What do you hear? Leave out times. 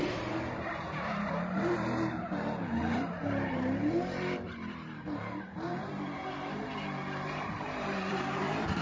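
Drift cars sliding with tyres squealing and engines revving, in three separate clips.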